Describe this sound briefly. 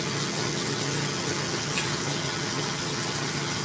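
Small metal lathe running with its chuck spinning, a steady motor hum with no cutting.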